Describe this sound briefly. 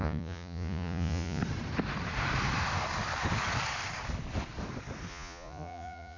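Wind buffeting the microphone of a camera moving fast down a ski slope, a loud, even rush.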